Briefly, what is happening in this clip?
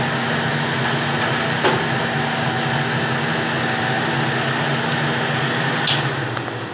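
Steady mechanical hum of a running fan or appliance.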